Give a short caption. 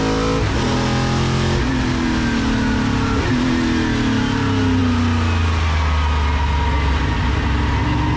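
Chevy V8 of a space-frame Mercedes 450 SLC sports sedan race car at racing speed, heard from inside the cockpit. The engine note climbs and falls again and again as it accelerates, shifts up and backs off for corners.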